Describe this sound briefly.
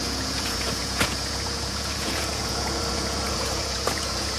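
Steady rush of runoff water, with a few sharp knocks over it.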